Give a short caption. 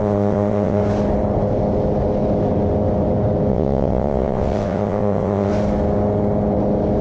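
Paramotor's two-stroke engine and propeller running at a steady cruise throttle, a constant, unchanging drone. Short hisses come and go several times over it.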